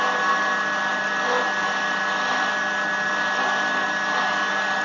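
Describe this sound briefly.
Milling machine running.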